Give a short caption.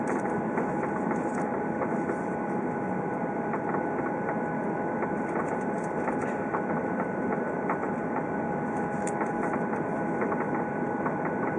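Steady cabin noise of a Boeing 737-800 taxiing, heard from a window seat over the wing: the CFM56-7B engines running at taxi power, a steady whine over an even rumble, with a few faint clicks in the cabin.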